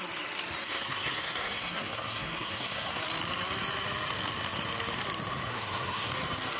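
Motors of a homemade wooden remote-control long-tail boat running at speed, heard from a camera on board: a high whine that rises and falls over the steady rush of water spray.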